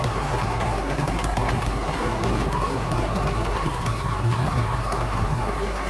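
OO-scale model Class 47 locomotive and Mk2f coaches running on the layout track: a steady, even hum with a faint high tone and light scattered ticking from the wheels on the rails.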